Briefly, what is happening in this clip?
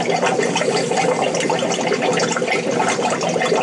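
Steady trickling and bubbling of aquarium water, with many fine crackles over a faint steady hum.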